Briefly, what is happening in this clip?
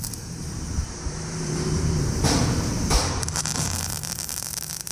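MIG welding arc on steel crackling and sizzling steadily as the wire feeds, a dense fast crackle.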